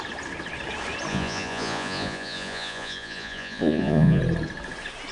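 Wetland ambience: a bird repeating short descending chirps over a steady high pulsing trill, then about four seconds in a short deep grunt from a hippo, the loudest sound.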